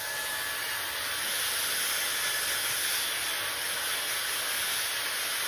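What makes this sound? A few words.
hair dryer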